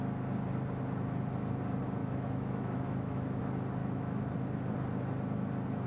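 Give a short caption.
Motorboat engine running at a steady speed, heard from on board, over the rush of water along the hull.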